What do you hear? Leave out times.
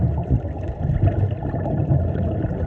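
Scuba diving underwater: a diver breathing through a regulator.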